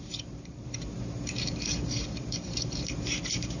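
Plastic MagiClip doll being worked into its hard plastic clip-on dress: faint, scattered scraping and clicking of plastic on plastic.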